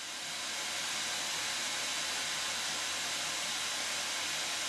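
ASUS Radeon R9 290 graphics card's blower-style cooler fan running at 100% speed under full load, a loud, steady rush of air with a faint high whine. It swells in over the first second, then holds level.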